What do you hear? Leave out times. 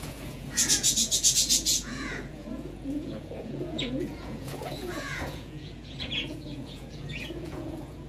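Fantail pigeons cooing.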